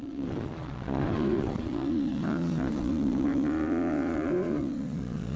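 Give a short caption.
Dirt bike engine revving hard, its pitch climbing again and again through the gears and dropping back off the throttle, with a few short lulls.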